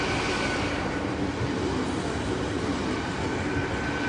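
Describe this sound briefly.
LNER Azuma Class 800 bi-mode train rolling slowly across a level crossing: a steady rumble of wheels on rail, with high squealing tones from the wheels that come and go and change pitch.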